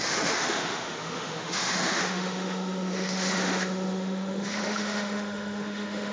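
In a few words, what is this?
motorboat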